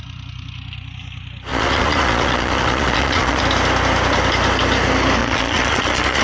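A tractor engine running steadily, driving a tubewell pump, with water gushing from the pump's outlet pipe. It is faint at first and jumps abruptly louder just under two seconds in.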